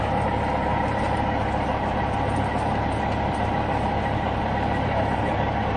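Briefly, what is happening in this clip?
Semi-truck diesel engine idling steadily, a constant low rumble.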